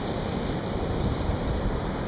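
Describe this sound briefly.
Ocean surf breaking and washing up the beach, a steady rush, with wind rumbling on the microphone.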